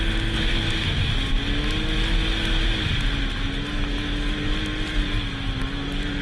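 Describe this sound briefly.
Arctic Cat snowmobile engine running while the sled is ridden, its pitch shifting up and down with the throttle.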